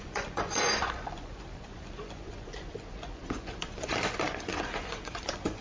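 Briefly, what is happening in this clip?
Metal teaspoon clinking and knocking against a porcelain teapot and its lid as loose tea is spooned in: scattered single clinks.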